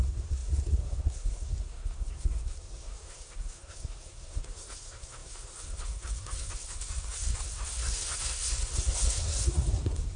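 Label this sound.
wind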